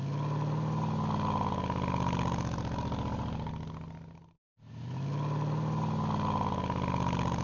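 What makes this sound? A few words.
engine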